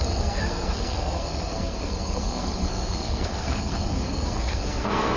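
Steady low rumble of outdoor background noise; about four and a half seconds in it gives way to a steadier hum with a few faint tones.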